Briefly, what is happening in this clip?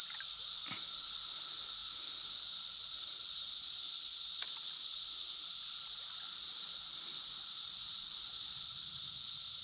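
Steady high-pitched drone of insects in the trees, with low water sloshing underneath from wading in the creek, and a few faint ticks.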